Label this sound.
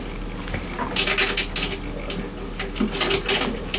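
capstan sleeve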